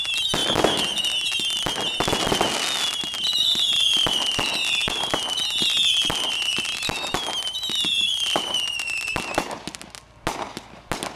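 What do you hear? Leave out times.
Fireworks going off: a rapid run of whistling fireworks, each a high whistle falling in pitch, over scattered bangs and pops.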